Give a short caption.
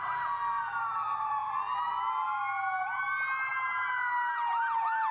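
Sirens of several fire engines sounding at once, overlapping wails rising and falling in pitch.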